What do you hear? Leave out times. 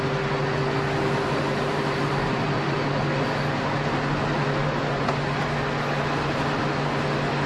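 Electric train running steadily along the line, heard from the front: an even rumble of wheels on rail with a constant low hum.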